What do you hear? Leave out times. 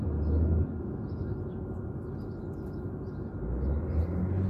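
Outdoor ambience.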